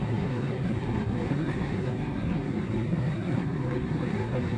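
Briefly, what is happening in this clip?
Cabin noise inside an Airbus A320neo taxiing: a steady, loud rumble with a droning hum over it, the engines at taxi thrust and not yet spooled up for takeoff.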